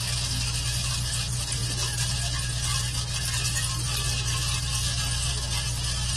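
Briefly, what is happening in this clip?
Small desk fan running with a steady whir and low hum, with a couple of faint clicks.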